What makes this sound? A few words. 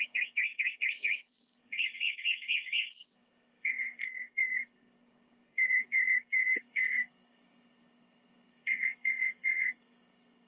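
bird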